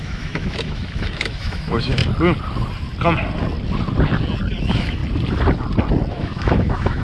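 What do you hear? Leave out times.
Wind buffeting the microphone and choppy waves slapping against a bass boat's hull in rough water, with frequent sharp knocks throughout.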